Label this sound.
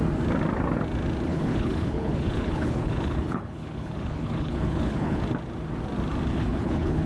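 boat engine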